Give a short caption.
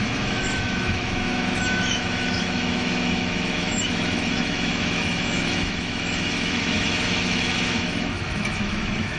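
Short-track race car's engine heard from inside the cockpit, running loud and steady at racing speed.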